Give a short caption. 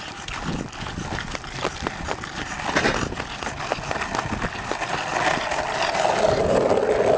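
Skateboard wheels rolling on rough asphalt.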